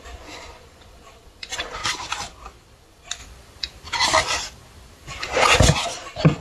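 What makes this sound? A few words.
plastic shroud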